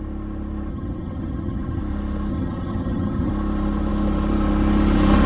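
Can-Am ATV engine running steadily as the quad approaches along a dirt trail, growing louder and loudest near the end as it passes close, with tyre noise on the dirt rising with it.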